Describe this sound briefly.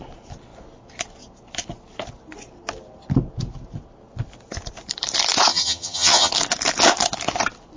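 Light clicks and slides of trading cards being flicked through in the hand.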